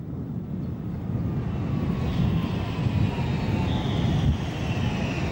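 Alstom Regio-Citadis tram-train passing close by on mainline track: its wheels rumble on the rails, growing louder, and a high whine slides slowly down in pitch as it goes by.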